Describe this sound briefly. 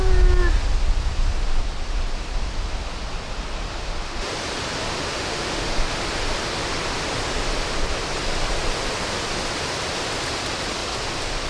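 Outdoor wind.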